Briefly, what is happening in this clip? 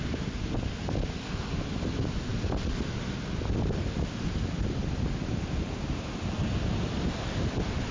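Tropical storm wind buffeting the microphone over the steady rush of heavy surf breaking on the beach.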